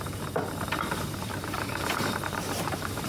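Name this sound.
spinning wheel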